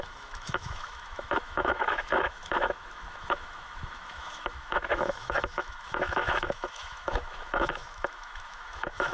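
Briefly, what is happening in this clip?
River water flowing and splashing around a wading angler, with frequent irregular clicks and knocks close to the microphone.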